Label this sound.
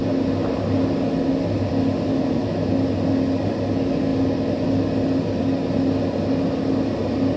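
range hood fan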